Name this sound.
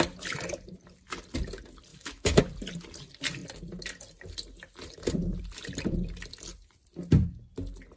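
water tap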